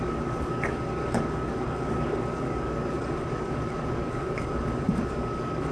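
Steady background hum with a faint high, constant tone, and a few light clicks and taps of a metal spoon against glass spice jars and a wooden bowl as spices are spooned in.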